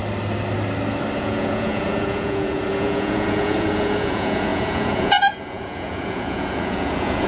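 Loaded Ashok Leyland lorry's diesel engine running steadily as the truck moves slowly round a hairpin bend, with a vehicle horn giving two quick toots about five and a half seconds in.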